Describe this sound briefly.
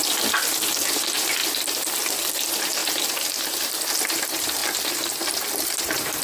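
Battered tempura shrimp deep-frying in hot oil. A few light knocks come first.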